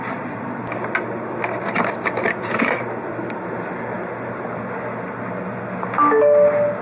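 Wire door of a plastic pet carrier clicking and rattling as its latch is worked and the door swung open, a quick run of sharp metallic clicks. Near the end there is a louder, brief squeaky sound.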